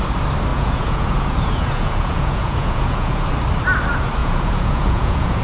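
Outdoor ambience: a steady low rumble with a faint steady high whine, faint chirps early on, and a single short bird call about four seconds in.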